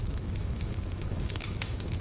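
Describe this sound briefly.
Wood fire crackling: irregular sharp snaps and pops over a steady low rumble of burning, with a few louder snaps here and there.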